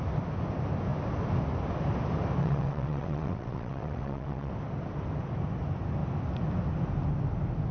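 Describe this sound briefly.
A ship's wake churning and rushing past at speed, over a steady low rumble from the ship, with wind on the microphone.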